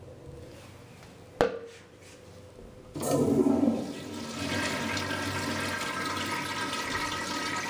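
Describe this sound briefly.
A 1949 Standard Madera toilet flushing through its exposed flush valve.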